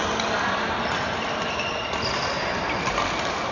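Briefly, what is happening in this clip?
Badminton rally in a large, echoing hall: rackets strike the shuttlecock with several sharp hits.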